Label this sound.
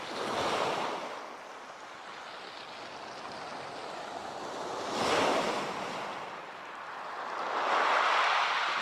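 waves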